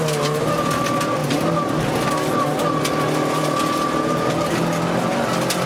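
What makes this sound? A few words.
car engine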